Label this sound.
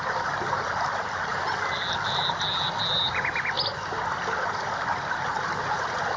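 birds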